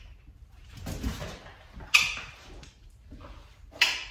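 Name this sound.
clicker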